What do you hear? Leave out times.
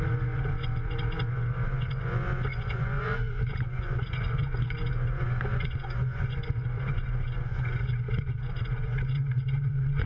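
Toyota Yaris off-road race car's engine running hard under load, heard from inside the caged cockpit. Its pitch rises and falls with throttle and gear changes.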